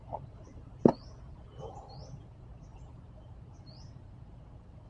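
Small birds chirping in short, repeated high calls, with two sharp clicks near the start, the louder about a second in, from handling the fishing lure and tackle.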